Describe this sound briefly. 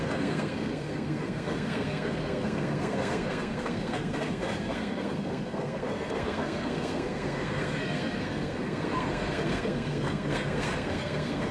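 Freight train of open-top coal hopper cars rolling past close by: a steady rumble of steel wheels on rail, with a continual clickety-clack over the rail joints and a faint high-pitched squeal of wheels at times.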